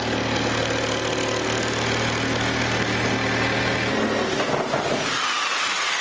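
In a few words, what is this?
power saw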